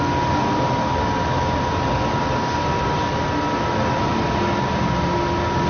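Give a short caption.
Steady, loud rushing background noise with a constant hum-like tone.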